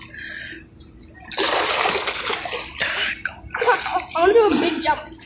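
Swimming-pool water splashing and sloshing as people move through it, loudest in a burst about one and a half seconds in that lasts about a second, with voices speaking briefly near the end.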